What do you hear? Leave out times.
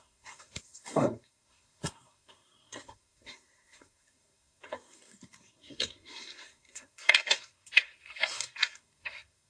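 Metal parts of a UFO LED high bay light clinking and scraping as they are handled.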